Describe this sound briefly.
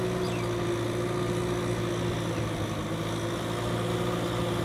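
Kubota M6040SU tractor's diesel engine running steadily under load as it pulls a disc plough through field soil.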